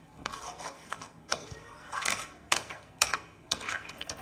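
Flat metal spatula stirring a watery curry in a metal kadhai, scraping along the pan and knocking against it with about six sharp clinks.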